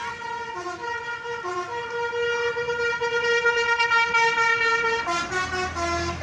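Bus basuri horn playing a telolet tune: a run of quick stepped notes, then one long held note, then more quick notes. A low engine rumble comes in near the end.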